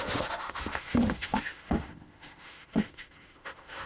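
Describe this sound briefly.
Handling noise of a cardboard trading-card box being opened and handled: irregular knocks and clicks with stretches of scraping and rustling.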